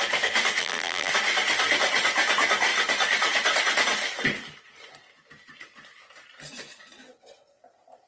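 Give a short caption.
Steel tins and ice clinking and clattering as a two-piece cocktail shaker is filled and handled.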